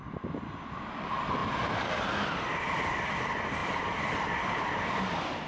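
Amtrak Acela Express high-speed electric trainset passing at speed: a rush of wheel and air noise builds about half a second in and carries a steady high whine. It stays loud through the middle and eases near the end as the rear power car goes by.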